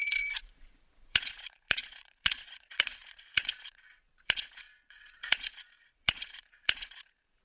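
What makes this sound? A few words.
shotgun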